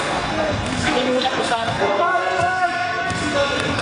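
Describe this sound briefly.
Basketball game in a gym: sneakers squeaking on the hardwood floor in many short rising and falling chirps, and a basketball bouncing.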